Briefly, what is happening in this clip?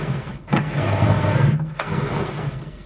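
Light metal clicks from a lock nut and washers going onto the micro adjuster's T-screw.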